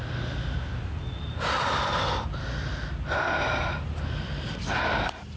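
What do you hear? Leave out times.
A man breathing hard.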